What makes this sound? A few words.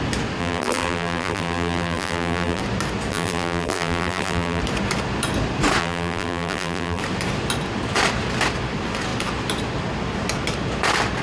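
metal cups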